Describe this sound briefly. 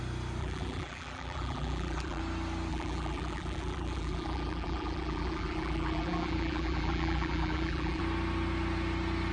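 An engine running steadily.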